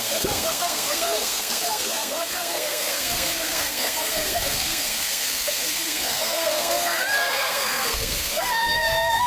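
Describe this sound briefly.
A waterfall's water pouring down steadily onto rock and onto the people bathing under it, a loud rushing hiss. Several people's voices shout and call over the rush.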